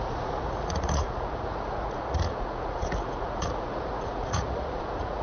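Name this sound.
knife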